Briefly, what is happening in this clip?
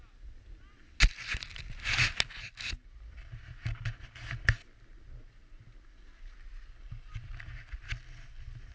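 Sliding down a groomed ski run: edges scraping over packed snow, with wind rumbling on the microphone.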